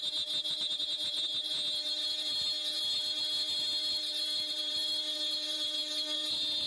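CNC router spindle milling solid aluminium: a steady high whine with fast, continuous chatter from the cutter biting the metal. About six and a half seconds in, a hiss of aerosol lubricant sprayed onto the cut joins it.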